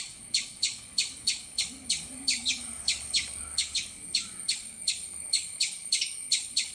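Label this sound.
animal call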